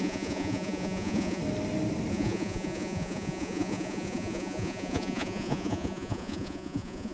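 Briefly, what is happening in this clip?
Steady cabin noise inside a Boeing 767-300 on the ground: idling jet engines and air-conditioning, with a steady low hum.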